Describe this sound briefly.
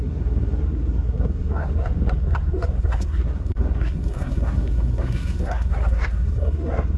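Many short, soft, rising chirps and peeps from a flock of California quail feeding together, scattered throughout and coming in bunches, over a steady low rumble.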